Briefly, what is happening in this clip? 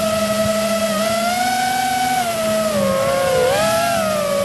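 Whine of a camera drone's electric motors and propellers heard from on board.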